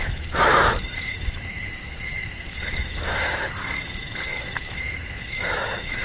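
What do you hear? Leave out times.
A steady chorus of night insects chirping, with a high, fast-pulsing chirp over a softer trill.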